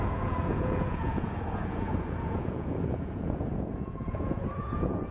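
A motorcycle running steadily along a road, with wind rumbling on the microphone.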